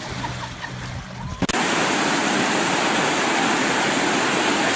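Steady rush of water pouring over a FlowRider surf-simulator ride. It starts abruptly with a sharp click about one and a half seconds in, after a quieter stretch.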